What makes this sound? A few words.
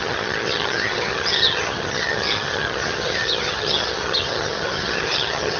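animal chirps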